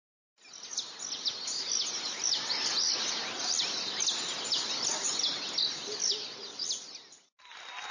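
Birds chirping: many short, quick high calls over a soft outdoor hiss. The sound starts after a moment of silence and cuts off near the end, where a busier background with a murmur of voices begins.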